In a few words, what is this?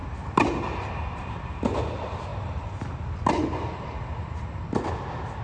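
tennis ball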